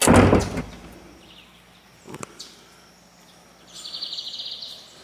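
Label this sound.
knock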